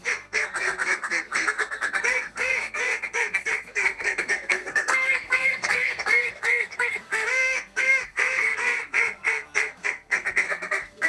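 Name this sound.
duck call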